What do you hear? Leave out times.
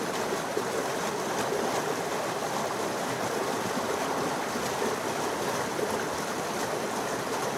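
Small stream pouring and splashing between large boulders in a little cascade, a steady rushing of water that does not let up.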